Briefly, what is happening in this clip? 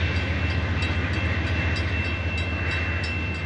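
Amtrak bilevel passenger cars rolling past on steel wheels.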